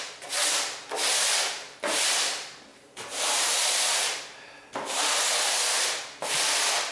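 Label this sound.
broom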